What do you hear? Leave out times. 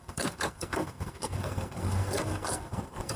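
Small metal parts clicking and tapping as an emblem bracket and nut are fitted by hand onto a bolt through a car's front grille: quick, irregular ticks.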